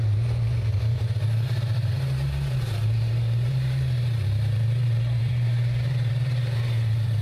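School bus engines running hard in a demolition derby, a loud low drone whose pitch rises and falls as the buses push against each other and drive through the mud, with a brief drop in pitch near the end.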